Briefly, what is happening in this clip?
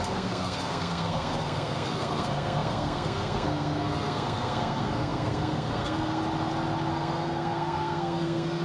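Toyota MR2 Roadster's 1.8-litre four-cylinder race engine running hard at high revs, heard from inside the cabin over steady road and wind noise.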